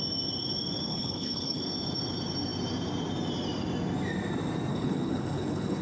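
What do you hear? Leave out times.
CAF metro train rolling slowly into a station, with a steady rumble and a high metallic squeal.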